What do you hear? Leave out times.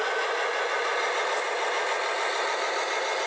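RC scale truck's sound module playing a diesel engine running, its pitch drifting up and down slightly.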